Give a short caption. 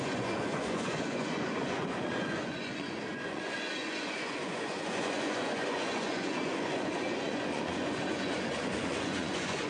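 Mixed freight train's cars rolling past close by: tank cars, loaded flatcars and covered hoppers. Steel wheels on rail give a loud, steady rumble with the clickety-clack of the wheels over the rail joints.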